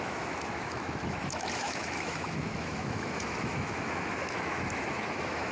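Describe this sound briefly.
Steady wind noise on the microphone over sea water lapping and sloshing in the shallows, with a few faint small splashes as a gill net is drawn through the water by hand.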